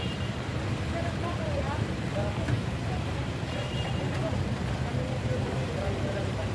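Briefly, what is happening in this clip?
Busy street ambience: a steady low rumble of road traffic, with faint, scattered voices of people nearby.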